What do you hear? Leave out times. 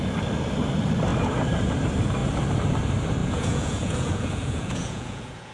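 HSB 2-10-2 steam tank locomotive moving slowly, hissing steam from its cylinders, with wheels clicking over rail joints.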